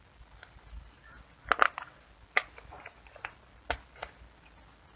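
Hard translucent plastic toy staircase pieces being handled and snapped together, giving a few scattered light clicks and taps.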